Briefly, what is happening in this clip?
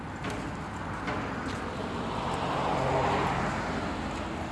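Road traffic going by.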